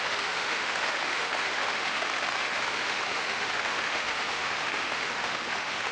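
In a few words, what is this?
applause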